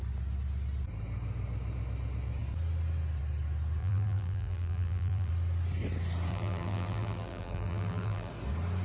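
Engine of the vehicle towing a dead pickup on a chain, running steadily under load, with a few revs up and down near the end.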